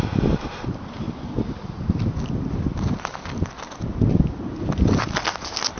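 Footsteps on grass: soft, irregular thuds of someone walking, with a burst of clicks and rustling near the end, the loudest a sharp click just before it ends.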